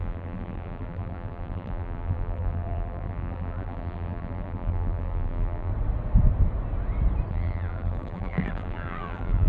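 Wind buffeting the microphone in uneven low rumbling gusts that grow stronger in the second half. Faint high sliding calls come through near the end.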